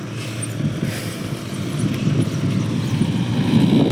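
Low rumbling wind and riding noise on the microphone of a camera carried on a moving bicycle, steady but uneven, growing a little louder toward the end.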